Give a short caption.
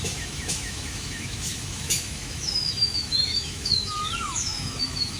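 Wild birds calling over a steady low background hum.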